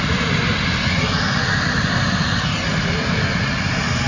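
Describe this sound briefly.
Drag racing car engines at a drag strip start line.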